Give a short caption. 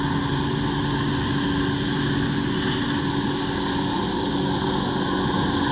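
Jet ski engine running steadily under load, pumping water up the hose to a flyboard, with the hiss of the flyboard's water jets over it.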